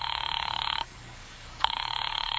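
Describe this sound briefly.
Telephone busy signal.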